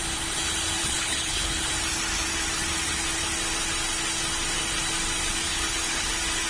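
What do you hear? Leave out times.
12 V cordless drill running steadily as its step drill bit cuts into a thin iron plate.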